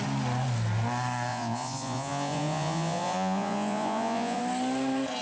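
Honda Civic rally car's engine passing close by. The note falls for about a second as it comes through the bend, then rises steadily for about four seconds under hard acceleration as it pulls away, and drops sharply near the end.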